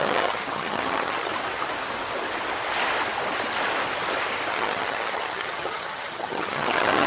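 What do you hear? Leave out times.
Ocean surf rushing and swelling in slow waves.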